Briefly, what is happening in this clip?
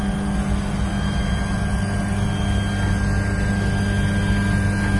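Homemade Arduino-based 3D printer running, a steady motor whine and hum.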